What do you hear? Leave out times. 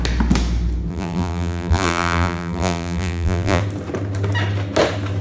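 A cardboard box being opened by hand and a plastic-wrapped sleeping bag pulled out: scattered rustles, crinkles and knocks of cardboard flaps and wrapping.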